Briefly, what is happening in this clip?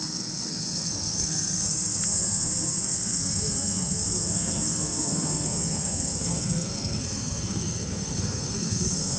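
Steady, high-pitched chorus of forest insects.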